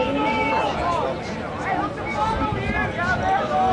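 Several raised voices shouting and calling out over one another with no clear words, from the players and onlookers around lacrosse play.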